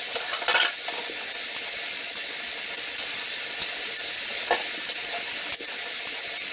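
Onion rings frying in fat in an open aluminium pressure cooker: a steady sizzle with scattered pops and crackles.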